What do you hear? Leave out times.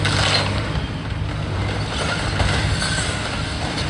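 Heavy diesel demolition machinery running steadily, its engine note dropping and rising again several times. Four short noisy bursts break through.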